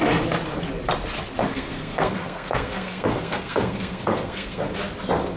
köln, antwerpener str. - wahltag / election day
bundestagswahl 2009, wahllokal in der grundschule
bundestag elections 2009, polling station at the elementary school
Cologne, Germany, 27 September 2009